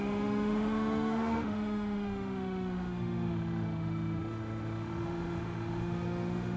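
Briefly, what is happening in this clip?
2021 Yamaha MT-09's 890 cc inline-three CP3 engine under way.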